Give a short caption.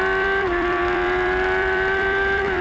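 Kawasaki ZX-10R's inline-four engine under full-throttle acceleration.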